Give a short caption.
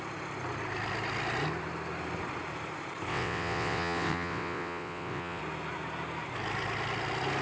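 Diesel engine of a Kirovets K-700-series articulated tractor stuck in deep snow, running and revving up again and again as it tries to pull free.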